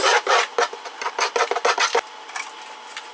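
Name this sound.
trowel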